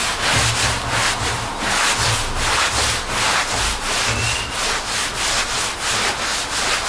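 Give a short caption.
Cloth rag rubbed back and forth over a wooden tabletop, working hard-wax oil into the wood, in quick, even strokes.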